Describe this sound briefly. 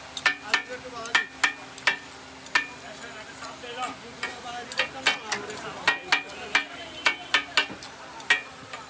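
A metal spatula chopping and scraping chicken on a flat iron griddle: sharp, ringing metallic clanks in quick runs with short pauses, over a steady low hum.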